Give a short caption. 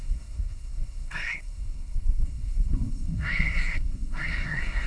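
Five short, high, wavering animal-like cries, spaced over a steady low rumble.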